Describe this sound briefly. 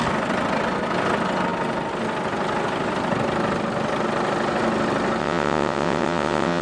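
Farm tractor engine running steadily while driving along the road.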